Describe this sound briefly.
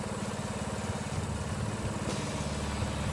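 A 16 hp Briggs and Stratton single-cylinder overhead-valve Intek engine on a riding lawnmower running steadily, its valves freshly adjusted to cure hard starting.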